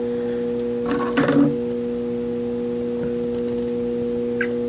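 Steady electrical hum made of several fixed pitches sounding together, with a brief soft sound about one and a half seconds in.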